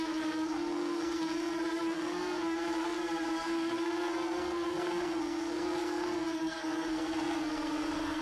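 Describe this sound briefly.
Brushless motors and propellers of a ZMR 250 racing quadcopter (Sunnysky 2207 2100kv motors on a 4S battery) whining steadily as it flies, heard through its onboard camera.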